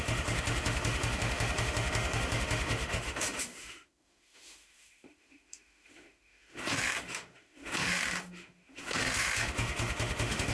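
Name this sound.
motorcycle engine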